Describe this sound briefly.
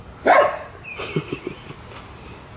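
Poodle barking in three short bursts.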